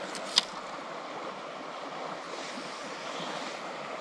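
Steady rush of a shallow river flowing over gravel and stones. A single sharp click about half a second in.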